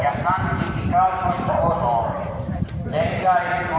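A voice reciting a prayer in Italian, in broken phrases, over a walking crowd's steady murmur and shuffle. The voice sounds thin, with little low end, as if heard through a loudspeaker.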